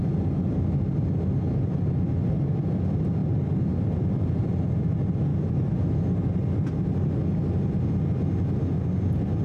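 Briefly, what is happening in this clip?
Cabin noise of an Embraer E190 climbing after takeoff: a steady, deep rumble of its GE CF34-10E turbofan engines and airflow, with a faint steady whine.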